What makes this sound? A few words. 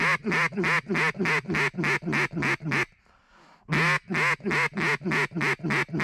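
duck call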